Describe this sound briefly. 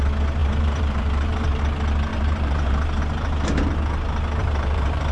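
Heavy diesel machinery running steadily: a dump truck's engine and a Caterpillar 320GC excavator working as it loads the truck with soil.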